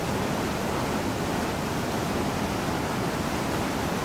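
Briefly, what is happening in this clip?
Mountain stream with a small waterfall pouring over boulders: a steady, unbroken rush of water.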